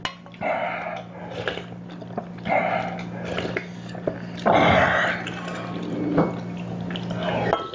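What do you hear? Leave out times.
Slurping soup broth from a stainless-steel bowl held to the mouth, with utensils clicking against the metal bowl. The slurps come in irregular bursts.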